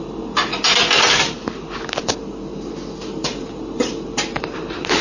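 A metal utensil scraping and clinking against a stainless steel mixing bowl as thick cake batter is stirred, in irregular strokes with the loudest clinks about half a second in.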